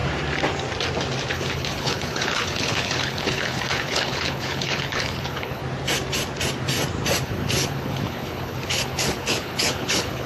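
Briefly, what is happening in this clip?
Aerosol spray-paint can hissing in many short, quick bursts as enamel is sprayed onto an outboard motor's midsection.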